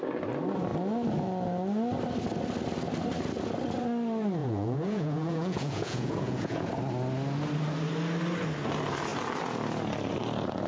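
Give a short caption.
Rally cars driven hard one after another, engines revving up and falling back through gear changes, with sharp exhaust pops and backfire bangs between the revs.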